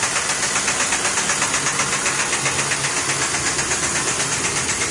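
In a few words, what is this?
machine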